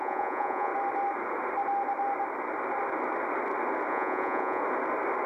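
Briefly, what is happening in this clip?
Morse code CW marker from the KSM maritime coast station on 16.914 MHz shortwave, heard through an Icom IC-R8500 receiver: a single steady tone keyed on and off in dots and dashes over loud band hiss.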